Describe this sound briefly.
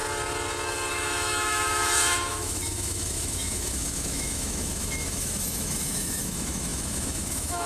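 Nathan P5 five-chime air horn on Norfolk Southern AC44C6M locomotive 4113 sounding two blasts.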